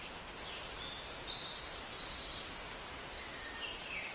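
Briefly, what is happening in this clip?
Birds singing.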